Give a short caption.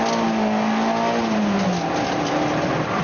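Peugeot 205 1.6 GTI's four-cylinder engine, heard from inside the cabin at speed on a rally stage.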